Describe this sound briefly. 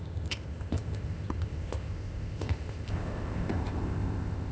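Tennis rally on an outdoor hard court.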